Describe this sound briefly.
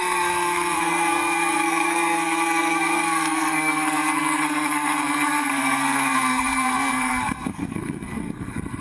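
The T copter's brushless outrunner motors and propellers whining in flight.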